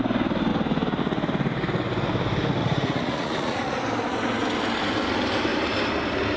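Denel Rooivalk attack helicopter flying past, its rotor beating heavily over its turbine noise. The beating is strongest in the first half and eases as it banks away overhead.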